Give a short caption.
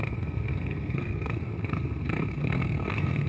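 A line of 450-class race quads idling on a motocross start line, engines running steadily.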